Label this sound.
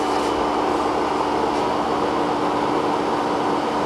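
hammer and anvil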